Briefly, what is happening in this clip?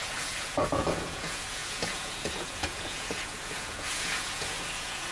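Beef in black pepper sauce sizzling in an aluminium wok while a spatula stirs and turns it, with scattered light knocks and scrapes of the spatula on the wok.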